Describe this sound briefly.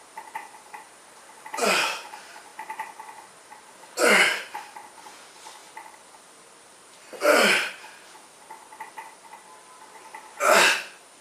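A weightlifter's sharp, forceful breaths out, one with each overhead squat rep.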